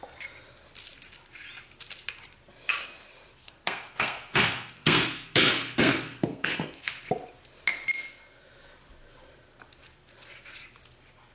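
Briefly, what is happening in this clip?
Rocket-ramming tools being handled.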